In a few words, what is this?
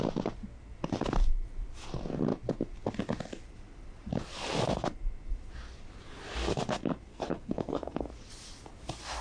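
footsteps in snow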